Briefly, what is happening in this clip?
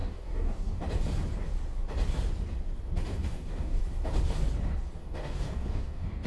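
JR 115-series KuHa 115-552 running at speed, heard from inside the car: a steady low rumble with the rattling 'gasha-gasha' of its bogies and the clack of the wheels over 25 m rail joints.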